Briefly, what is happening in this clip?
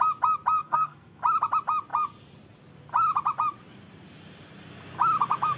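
Zebra dove (perkutut) cooing.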